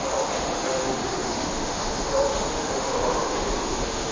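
Steady city street ambience with the even noise of distant traffic.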